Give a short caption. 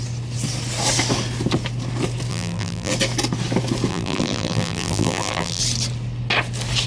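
Comic books and the cardboard box they came in being handled: irregular paper and cardboard rustling, with a few sharp knocks.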